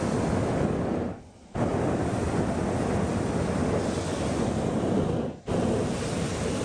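Hot-air balloon propane burner firing: a loud, even rushing blast of flame. It breaks off for about half a second just after a second in, and for a moment after five and a half seconds.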